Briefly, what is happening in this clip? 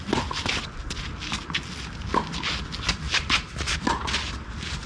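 Tennis rally on a clay court.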